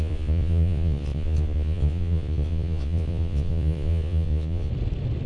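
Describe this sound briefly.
Wind buffeting the camera microphone during a tandem paraglider flight: a steady, loud low rumble.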